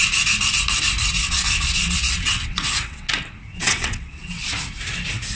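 Sandpaper scrubbed back and forth on the rusty steel bottom of a gas cylinder, cleaning off the rust: fast, continuous scratching for about three seconds, then a few separate strokes and softer rubbing.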